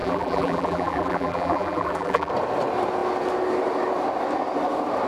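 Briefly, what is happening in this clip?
Amtrak passenger train running, heard from the car-end corridor and the gangway between cars: a loud, steady rumble and rattle of the moving cars.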